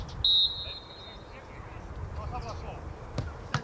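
Referee's whistle giving one short, shrill blast about half a second in. Faint distant shouting follows, then two sharp knocks near the end.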